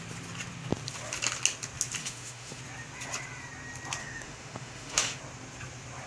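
Clear plastic wrapping crinkling and rustling as a new tablet is handled, with scattered sharp crackles and one louder snap about five seconds in.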